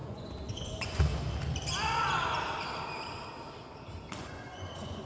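Badminton doubles rally in a gym: sharp racket hits on the shuttlecock and sneakers squeaking on the wooden court floor. A heavy thump comes about a second in.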